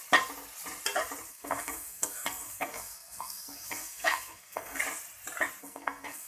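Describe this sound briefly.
Metal spatula scraping and stirring an onion-tomato masala around a metal pan in repeated irregular strokes, with a steady sizzle of the spices frying in oil underneath. This is the stage where the dry spices are sautéed into the onion and tomato.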